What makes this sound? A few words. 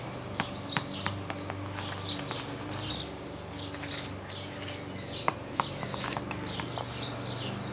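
bird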